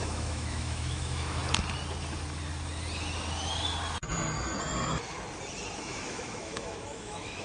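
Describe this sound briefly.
Electric 1/10-scale RC touring cars racing, their motors making a high whine that rises and falls in arcs as they throttle and pass.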